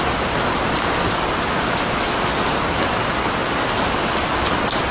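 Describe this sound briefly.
Steady rain falling, an even hiss scattered with sharp taps of individual drops.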